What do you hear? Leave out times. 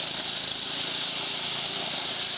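Lawn tractor engine running steadily under way, with a loud, even drone throughout.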